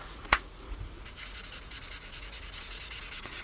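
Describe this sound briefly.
A Faber-Castell alcohol marker's nib rubbing back and forth on paper, colouring in a dark brown swatch, heard as a faint, steady scratching.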